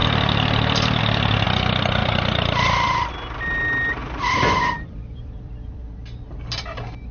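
Engine running steadily, cutting off about two and a half seconds in. Then come two beeps of a reversing alarm with a short, thinner tone between them, and a few faint clicks afterward.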